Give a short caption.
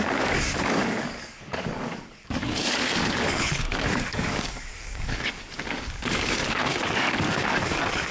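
Mountain bike tyres skidding and roosting through loose dirt and leaves on fast trail descents: bursts of spraying, crunching dirt noise with knocks from the bike, in a run of separate passes that cut off and start again suddenly several times.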